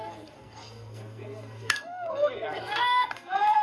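A single sharp crack of the pitched softball striking about two seconds in, followed at once by high-pitched spectator voices yelling and cheering.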